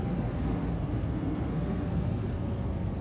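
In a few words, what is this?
train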